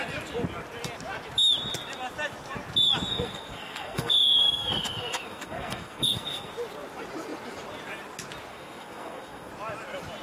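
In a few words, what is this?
whistle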